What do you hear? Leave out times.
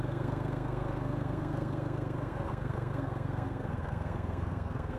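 Motorcycle engine running steadily at riding speed.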